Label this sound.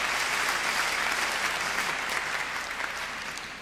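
audience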